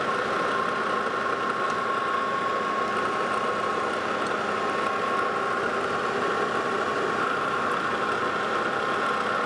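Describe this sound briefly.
Lodge and Shipley manual metal lathe running under power while single-point threading 8 threads per inch on a high-carbon steel bolt: a steady mechanical running noise with a constant high whine.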